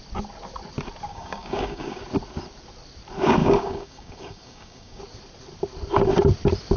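Muffled knocks, taps and water movement picked up by a camera underwater in a swimming pool, over a faint steady hiss. A longer rustling surge comes about three and a half seconds in, and a cluster of sharper knocks near the end.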